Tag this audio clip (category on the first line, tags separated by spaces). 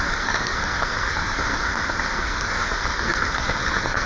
Soundscapes > Nature
modified-soundscape natural-soundscape raspberry-pi